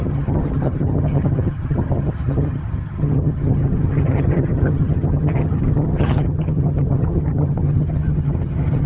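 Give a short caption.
Wind buffeting the microphone.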